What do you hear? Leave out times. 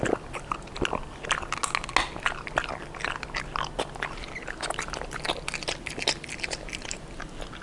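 French bulldog chewing and crunching a small raw chicken drumstick, bone and all, with irregular sharp cracks over wet chewing.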